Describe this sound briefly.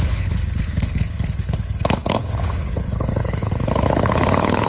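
Harley-Davidson touring motorcycle's V-twin engine revving hard several times.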